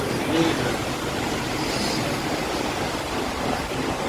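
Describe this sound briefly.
Steady background hum with an indistinct murmur of voices.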